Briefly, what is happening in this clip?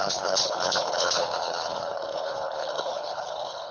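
Beyblade Burst spinning tops whirring around a stadium bowl and clashing, with rapid sharp clicks as they strike each other over a steady spinning rasp.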